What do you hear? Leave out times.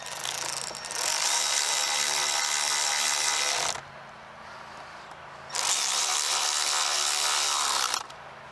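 Cordless power driver with a long extension running bolts down to secure a new convertible top's front edge to the windshield header.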